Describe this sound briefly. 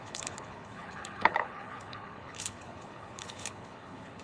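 Scattered soft clicks and taps of hands peeling shallots and garlic and dropping the cloves into a plastic bowl.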